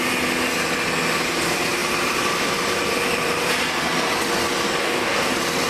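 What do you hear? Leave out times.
Elastic tape dyeing and finishing machine running: a loud, steady mechanical noise with several humming tones.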